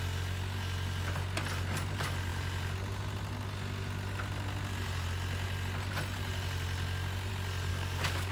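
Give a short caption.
Small crawler excavator's diesel engine running steadily as it digs, with a handful of short sharp knocks from the working machine scattered through.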